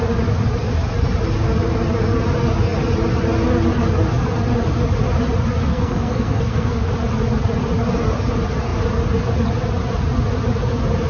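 Honeybees buzzing while foraging on flowering ivy, a steady hum of wingbeats from several bees at once.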